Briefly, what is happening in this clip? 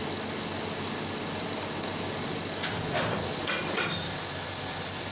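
A 5-litre plastic blow moulding machine running with a steady hissing noise.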